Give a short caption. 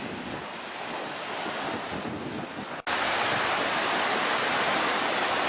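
Ocean surf washing in, mixed with wind buffeting the microphone.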